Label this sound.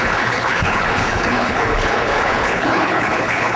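applause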